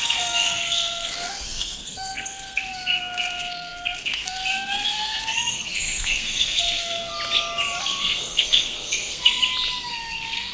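Rainforest ambience: a series of long whistled notes, each held for a second or two, some gliding up slightly at the end, over a dense chatter of bird chirps and insect ticks.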